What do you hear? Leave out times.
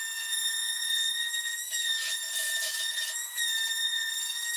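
Electric palm sander running against wood with a steady high whine and the rasp of sandpaper on the wooden birdhouse pieces.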